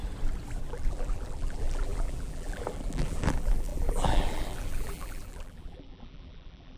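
Wind buffeting the microphone in uneven gusts, with water lapping at the shore and a few light knocks and rustles of fishing tackle being handled.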